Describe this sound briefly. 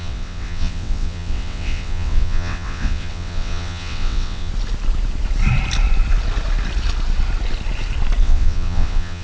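Water lapping and splashing against a kayak's hull as it is paddled over choppy water, with irregular small splashes.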